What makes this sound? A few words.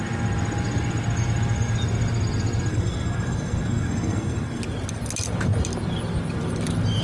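ambience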